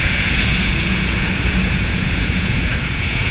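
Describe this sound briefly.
Wind rushing over the camera microphone of a paraglider in flight: a steady, rumbling hiss with no engine.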